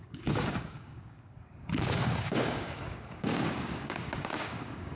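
Aerial firework shells bursting overhead: several loud bangs at uneven intervals, each trailing off in echo. About four seconds in comes a quick run of sharp crackling reports.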